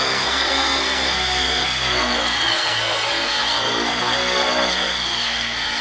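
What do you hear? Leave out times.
Align T-Rex 450 Pro electric RC helicopter in flight: a continuous high whine from the motor and gears over the buzz of the rotor blades.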